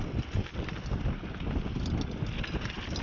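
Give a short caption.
Mountain bike rolling fast down a dirt trail: knobby tyres on dirt and the bike rattling and knocking over rough ground, with heavy wind rumble on the microphone.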